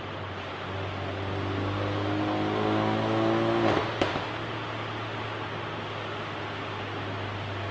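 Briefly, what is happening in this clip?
Ford Focus RS Mk3's 2.3-litre turbocharged four-cylinder running on a chassis dynamometer.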